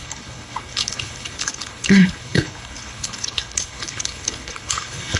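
Kitten eating wet cat food from a dish: small, irregular clicks and smacks of chewing and licking, with one brief louder sound about one and a half seconds in.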